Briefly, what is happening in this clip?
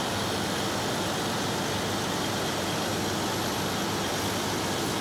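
Freightliner Classic semi truck's diesel engine running steadily with the A/C switched on, a constant roar with a low hum underneath.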